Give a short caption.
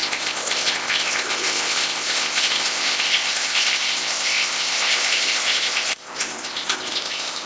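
Batter-coated cauliflower florets deep-frying in hot oil: a steady sizzle full of small crackling pops that grows louder as more pieces go into the pan.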